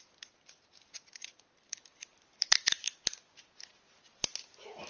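Metal handcuffs clicking as a cuff is ratcheted shut around a wrist: a run of quick, sharp metallic clicks, loudest in a cluster about three seconds in, with one more sharp click near the end.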